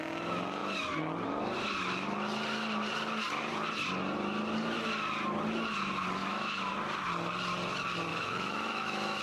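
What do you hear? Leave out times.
Cars doing donuts: tyres squealing steadily and high under hard wheelspin, over engines revving high.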